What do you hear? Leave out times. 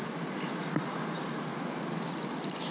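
A child's spincast reel being cranked.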